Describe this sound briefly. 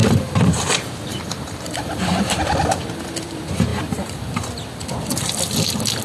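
Newly lit wood fire giving a few sharp crackles and knocks among its sticks.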